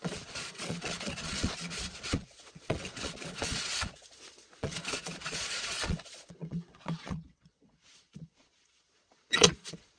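Wooden hand plane cutting shavings along the edge of a board: three long strokes, then a few shorter ones. About nine and a half seconds in, a single sharp wooden knock as the bench vise is worked.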